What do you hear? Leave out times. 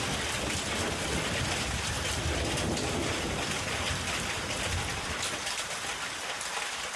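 Steady rain falling, an even hiss throughout.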